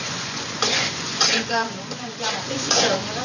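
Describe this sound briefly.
A metal spatula scraping and clinking irregularly against a steel wok as fried rice is stir-fried, over a steady sizzle of frying.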